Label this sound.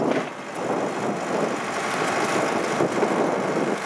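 combine harvester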